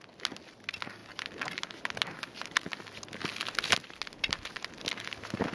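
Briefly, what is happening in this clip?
Footsteps of several trekkers crunching and scuffing on river ice and thin snow, with the metal tips of trekking poles clicking on the ice.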